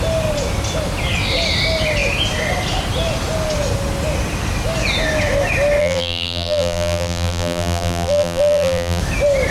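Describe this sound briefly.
Birds calling.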